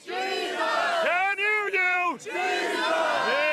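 A man and a crowd shouting a call-and-response chant, with several long, drawn-out cries of "Jesus!".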